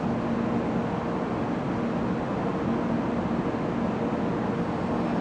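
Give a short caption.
Steady hum and rumble of a shinkansen station platform, with a faint constant tone running through it, as an N700-series train pulls away into the distance.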